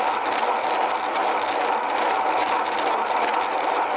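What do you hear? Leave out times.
Wind rushing over a bike-mounted action camera during a road ride, with a steady hum and constant fine rattling from road vibration through the mount.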